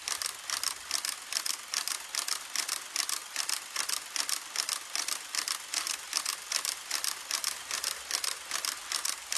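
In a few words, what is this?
model train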